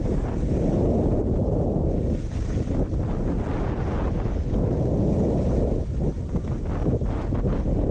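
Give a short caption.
Heavy wind buffeting on a GoPro's microphone while skiing downhill at about 27 km/h: a loud, steady rumble.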